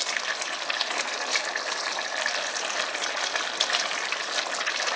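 Chicken and onion stew simmering in a pot on the stove: a steady bubbling sizzle with many fine crackling ticks.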